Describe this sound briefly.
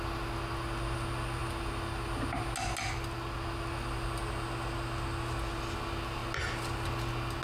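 Soup bubbling at a rolling boil in a stainless steel ttukbaegi pot.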